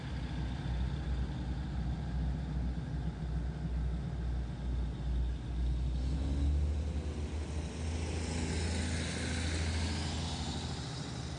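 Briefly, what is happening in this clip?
SRT diesel railcar train's engines running at idle.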